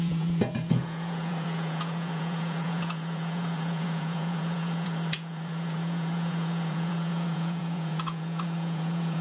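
Hot air rework station blowing steadily with a constant hum, heating the old solder on a chip's pins so the chip can be lifted. A few light clicks of a metal pick against the chip and circuit board.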